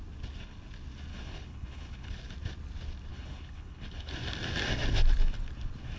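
Wind rumbling on an action camera's microphone. About four and a half seconds in there is a louder burst of rustling and a bump as the camera is handled.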